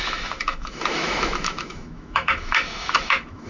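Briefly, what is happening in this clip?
Screwdriver working out the small screws of the fork covers on a Xiaomi M365 electric scooter: irregular light clicks and scrapes of the bit in the screw heads.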